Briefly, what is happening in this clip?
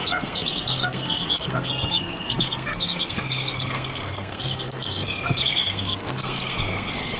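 Little blue penguin chicks begging for food.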